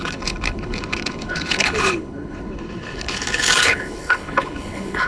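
Packed snow crunching and scraping inside a plastic duck-shaped snowball maker as it is squeezed and worked against wooden deck boards. A louder gritty scrape comes a little before four seconds in, then two short sharp clicks as the mould is opened.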